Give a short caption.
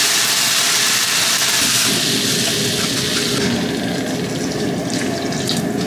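Sliced pork sizzling in a frying pan as it is stirred, with knocks and scrapes of a wooden spatula against the pan.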